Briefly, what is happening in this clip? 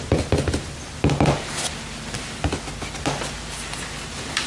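Yellow wooden pencil making a run of short sketching strokes on paper.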